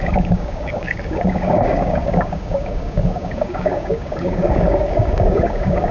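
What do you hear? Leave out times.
Muffled underwater water noise picked up by a submerged camera: water movement and gurgling, with irregular short clicks and swishes.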